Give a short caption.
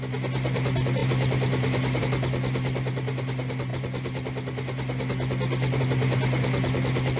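Small RC helicopter's electric motors and plastic gears running, a steady hum with a fast, even clatter.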